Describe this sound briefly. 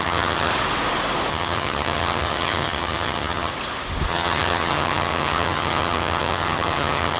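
Ocean surf washing onto the beach in a steady rush.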